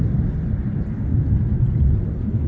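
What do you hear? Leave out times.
Low, uneven rumble of wind on the microphone.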